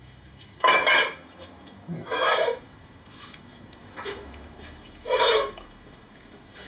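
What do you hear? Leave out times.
Aluminium Harley Evo engine case half clanking against the steel table of a milling machine.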